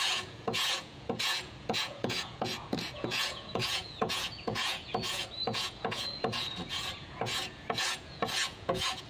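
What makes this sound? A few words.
knife scraping bamboo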